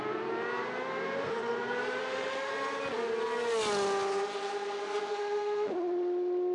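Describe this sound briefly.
Ferrari 458 GT2's 4.5-litre naturally aspirated V8 race engine accelerating hard.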